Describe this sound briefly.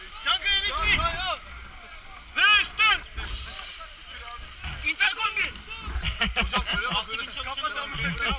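Rafters' voices calling and shouting in short bursts, over river water and a low, uneven rumble on the microphone.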